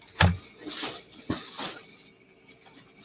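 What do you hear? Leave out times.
Rustling and crinkling of snack packaging being handled.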